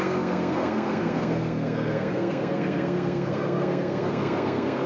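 Vintage dirt-track racing motorcycle engines running, several at once, their overlapping tones holding a fairly steady pitch.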